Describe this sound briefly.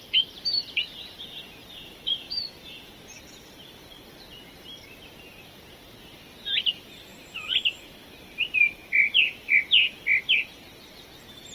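Small songbirds singing: bursts of fast trilled notes and short whistled chirps, some sweeping downward, in clusters with pauses between.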